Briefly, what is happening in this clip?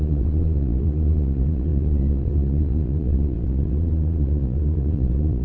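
Steady low rumble of cabin noise inside a jet airliner on final approach, engine and airflow noise heard from a window seat with the flaps extended.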